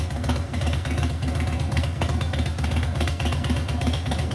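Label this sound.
motorcycle engine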